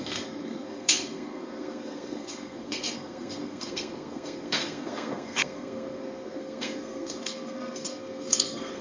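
Scattered light metallic clicks and taps of small engine parts and hand tools being handled on a workbench, the sharpest about half a second in and near the end, over a faint steady hum.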